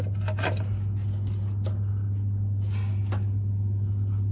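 A steady low hum, with a few faint clicks and scrapes of the speedometer bullet being worked out of the TH350 transmission's tailshaft housing.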